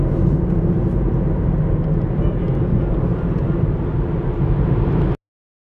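Steady road and engine noise of a car driving, heard from inside the cabin, a low even rumble. It cuts off abruptly to dead silence near the end.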